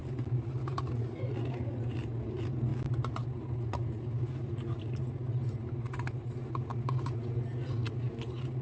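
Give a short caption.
Freezer frost crunching and crackling as a hand digs into it and breaks off lumps: scattered crisp crunches and scrapes. Under them runs a loud, steady low hum.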